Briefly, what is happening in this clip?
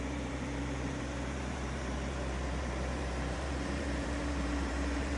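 Thermo King SL200e refrigeration unit on a reefer trailer, its diesel engine running steadily at idle.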